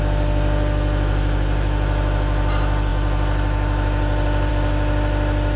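Diesel engine of a CAT 279D3 compact track loader running steadily with a constant hum.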